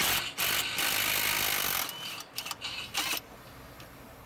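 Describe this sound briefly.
Ratchet wrench turning a 12 mm socket on a long extension to undo the bolts and nuts of the air injection pump bracket: scattered clicks.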